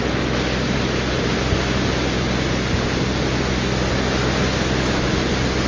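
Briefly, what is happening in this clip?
Steady low drone of a riverboat's engine, several even hum tones under a constant rushing hiss of water and wind passing the moving boat.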